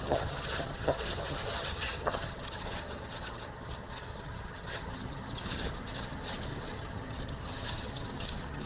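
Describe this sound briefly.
Cheese stick donuts deep-frying in hot oil: a steady, busy sizzle of oil bubbling around the dough.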